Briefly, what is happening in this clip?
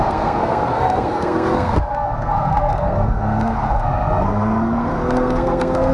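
Nissan 370Z's 3.7-litre V6 heard from inside the cabin, revving up and easing off several times as the car drifts, over steady tyre squeal.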